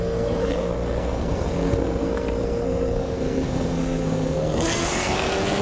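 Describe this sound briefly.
Sportbike engine running hard at speed over wind rush, climbing in pitch as it accelerates.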